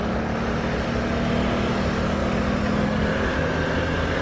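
Motorcycle engine running while riding, over steady wind and road noise; the engine's steady note drops lower about three and a half seconds in.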